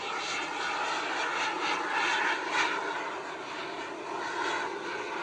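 Twin micro turbine jet engines of a radio-controlled F-14 Tomcat model running, a steady rushing jet noise.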